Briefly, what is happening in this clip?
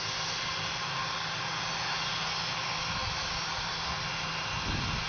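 Airbus A319 jet engines running at low power as the airliner taxis past, a steady whine over a broad hiss.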